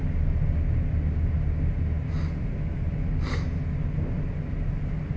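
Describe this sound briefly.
Steady low rumble and hum of background noise.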